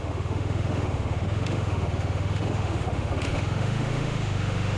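Motorcycle engine running steadily at low revs, a fast even putter, with a brief rise in revs about four seconds in.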